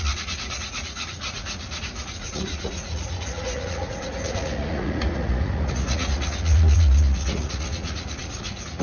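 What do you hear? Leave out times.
Hand polishing of an usuba knife's blade face: an abrasive rubbed by the fingertips along the clamped steel in quick scratchy strokes, coming in runs with brief pauses.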